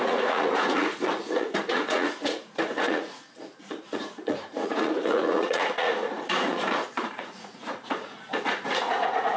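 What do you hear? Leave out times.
A boxer puppy shoving a cereal bowl across a kitchen floor with its nose: the bowl scrapes along the floor and clatters, with many short knocks as it hits the stove and cabinets.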